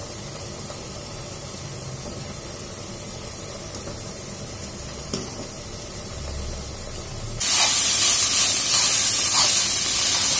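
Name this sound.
frying food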